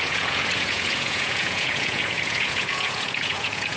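Egg batter frying in hot oil in a wok, a steady sizzling crackle as it is rolled onto a bamboo skewer into a telur gulung.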